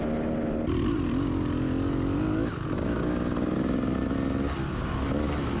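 Beta Xtrainer 300 two-stroke dirt bike engine running under way on a trail, its revs rising and falling unevenly. The rider blames this on its gearing, too jerky in second and too loose in third.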